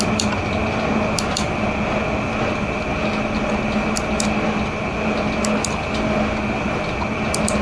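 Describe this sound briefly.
SteelSeries gaming mouse clicking, first in quick runs of several clicks and later in single clicks and pairs, over a steady background hum.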